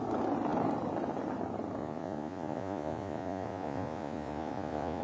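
Dubai Fountain's water jets shooting up and their spray falling back onto the lake: a loud, steady rushing noise that swells about half a second in.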